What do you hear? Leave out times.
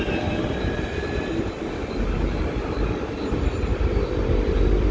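CPTM Série 9500 electric multiple-unit train moving along the platform.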